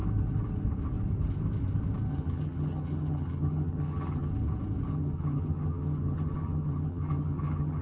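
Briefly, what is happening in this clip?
Boeing 777-300ER's GE90 jet engines running at takeoff power, heard from inside the cabin as a loud, steady rumble with a steady whine over it, during the takeoff roll and climb-out.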